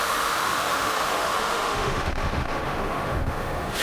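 Steady, noisy hiss with a bright band of distortion in the upper-middle range and no drums or voice; a low rumble comes in about halfway through.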